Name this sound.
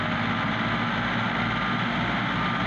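tractor engine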